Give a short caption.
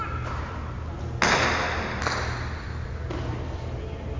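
Jai alai pelota striking the court walls in a rally.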